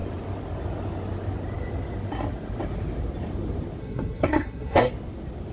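Car driving: a steady low rumble of engine and road noise, with a few sharp knocks and rattles, the loudest two close together about four and four and a half seconds in.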